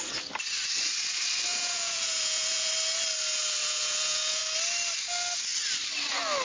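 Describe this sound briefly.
Angle grinder with a cut-off wheel cutting through an annealed steel file. After a few clicks.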